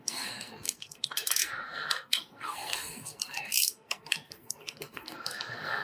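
Hand socket tool spinning out the retainer-ring bolts of a motorcycle clutch's diaphragm-spring pressure plate: irregular metallic clicks and scrapes of the socket on the loosened bolts. The spring pressure is already backed off, so the bolts turn freely.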